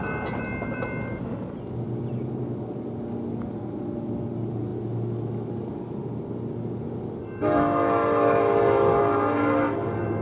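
Locomotive horn sounding one long blast of about two seconds, starting and stopping sharply, over the steady low rumble of a train.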